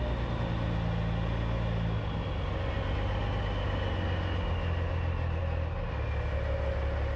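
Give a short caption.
Caterpillar C15 diesel of a Peterbilt 379 running steadily.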